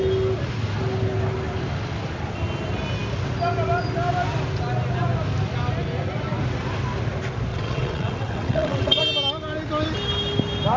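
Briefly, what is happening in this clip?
Busy street traffic: engines running with vehicle horns honking on and off, and people's voices nearby.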